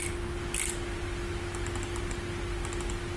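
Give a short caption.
Scattered clicks and keystrokes on a computer keyboard and mouse.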